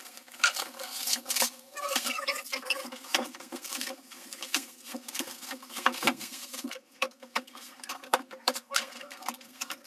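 Plastic stretch wrap crinkling and ripping as it is slit with a knife and torn off a cardboard box, in quick irregular crackles and scrapes.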